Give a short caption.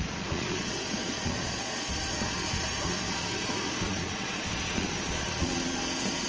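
Band saw running steadily, its blade cutting through a solid block of wood.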